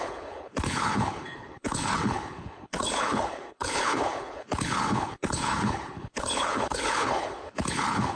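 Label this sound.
gunshot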